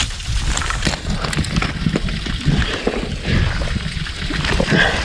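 Ice climber's heavy breathing and grunts. Several sharp knocks of an ice axe and crampons striking ice come through, over a steady low rumble of wind on the helmet-camera microphone.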